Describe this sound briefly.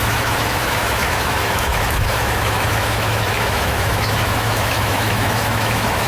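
Steady rain falling, with close drops ticking on surfaces.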